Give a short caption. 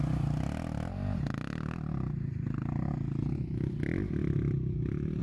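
Racing ATV quad engines running, growing steadily louder across the half minute, with many short knocks and clatter.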